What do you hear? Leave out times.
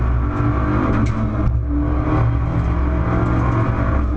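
Fiat 500 Abarth Assetto Corse's turbocharged 1.4-litre four-cylinder engine heard from inside the race car's cabin under hard acceleration, its pitch rising and falling again and again through gear changes and corners.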